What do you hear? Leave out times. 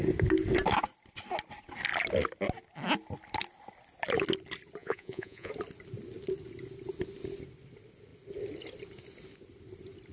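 Muffled underwater sound heard through a camera's waterproof housing: sharp knocks and clicks of the housing being handled, and bursts of bubbling from scuba divers' exhaled breath, over a low steady hum.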